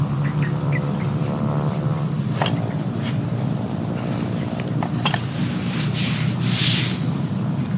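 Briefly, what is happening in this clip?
Steady, high-pitched chorus of insects over a steady low rumble of distant traffic.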